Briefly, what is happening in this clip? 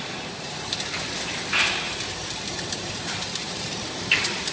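Manual arc tack welding on an H-beam.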